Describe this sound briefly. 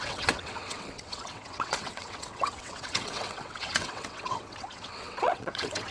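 Shallow water splashing and sloshing in a plastic paddling pool as a dog rolls and wriggles in it, in many short, irregular splashes.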